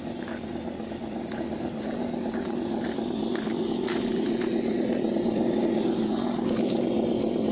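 Simulated engine idle from a Sense ESS One Plus sound module playing through the speaker on a Losi Baja Rey RC truck, steady and growing louder over the first few seconds.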